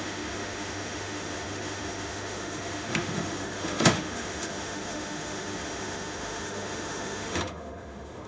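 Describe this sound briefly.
Automatic bean-to-cup coffee machine running steadily as it dispenses coffee from twin spouts into a mug.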